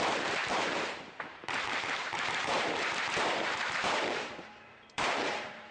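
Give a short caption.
Strings of pistol shots fired in quick succession during a competition stage run, in bursts with short pauses between them, each burst trailing off in echo.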